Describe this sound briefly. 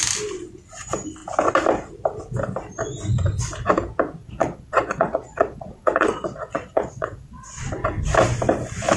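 Screwdriver working out the screws of a Yamaha Nmax's plastic air filter box cover: faint, irregular clicks and scrapes of metal on screw heads and plastic.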